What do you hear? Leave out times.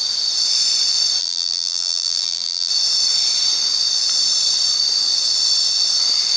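A steady, high-pitched insect chorus: many shrill calls layered into one continuous, unbroken drone.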